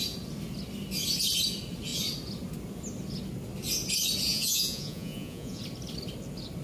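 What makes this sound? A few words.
bird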